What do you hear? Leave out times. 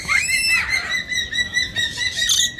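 Caged parrots calling loudly.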